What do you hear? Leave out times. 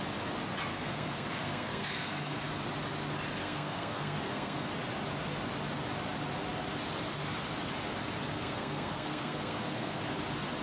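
Stainless steel tube mills running: a loud, steady mechanical din over a low hum.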